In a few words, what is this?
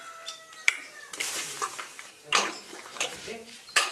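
rooster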